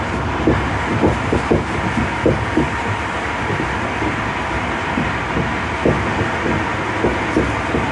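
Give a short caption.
Tobu 50090-series electric train running, heard from on board: a continuous rumble of wheels on rail with irregular clacks over rail joints and a faint steady whine.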